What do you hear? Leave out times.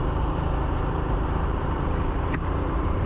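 Motorcycle engine running steadily at cruising speed, with loud wind and road noise from riding.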